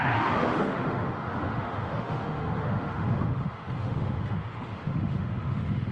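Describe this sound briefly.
Wind buffeting the microphone of a camera on a moving bicycle, a rough, fluctuating rush.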